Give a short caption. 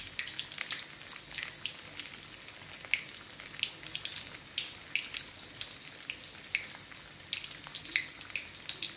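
Whole pork leg deep-frying in hot oil in an aluminium wok: a steady sizzle with frequent, irregular sharp pops and crackles from the skin crisping.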